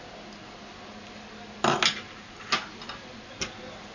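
Small hand tools and metal phone parts clicking as they are handled and set down during a smartphone teardown: a sharp double click about two seconds in, then two lighter clicks.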